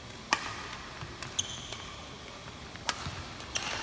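Badminton rally: several sharp cracks of rackets striking the shuttlecock at irregular intervals, the loudest about half a second in.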